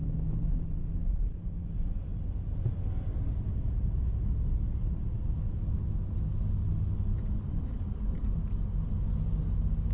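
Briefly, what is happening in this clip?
Steady low drone of a coach's engine and road noise heard from inside the cabin as it drives along an expressway.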